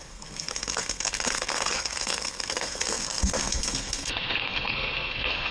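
Spruce trunk's hinge wood crackling and snapping in quick, irregular cracks as the cut tree starts to tip over, with a single low thud partway through.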